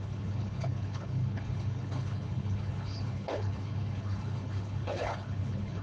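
Wooden spatula clicking and scraping against a nonstick frying pan while stirring dough sticks in bubbling sugar syrup, with a steady low hum underneath. One sharp knock comes about halfway through and a short scrape follows a second and a half later.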